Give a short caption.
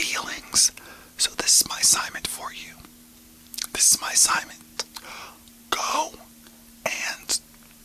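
A man whispering in short phrases with brief pauses between them.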